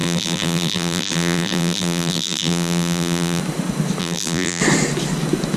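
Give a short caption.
Stickers being peeled and pressed onto a hard helmet shell by hand: scattered sharp clicks and crinkles from the backing and fingertips.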